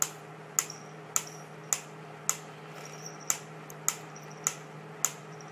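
Wooden pyramid-style mechanical metronome ticking at a steady beat, a little under two ticks a second.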